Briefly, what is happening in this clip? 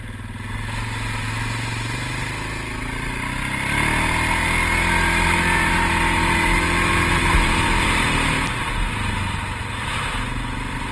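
ATV engine running under way, its revs rising and falling.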